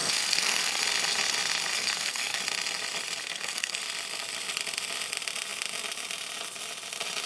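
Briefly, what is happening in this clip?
MIG welding arc crackling steadily as a roll-cage tube is welded at the floor.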